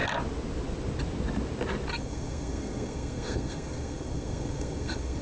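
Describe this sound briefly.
Handling noise of fingers picking up and moving an iPod and a sanding sponge on a wooden table: a few light clicks and knocks.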